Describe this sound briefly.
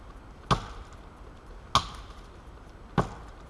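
Wetterlings Forest Axe chopping into a thin standing tree trunk.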